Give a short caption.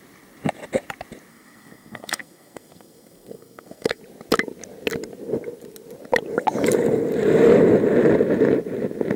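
Close-up handling noise: scattered sharp clicks and knocks.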